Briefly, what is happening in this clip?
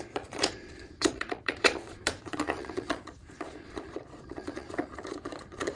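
Irregular small clicks and light rattles from a 6 mm hex driver working the fuse-box cover's fasteners, and the cover being handled and pulled loose, with soft rustling in between.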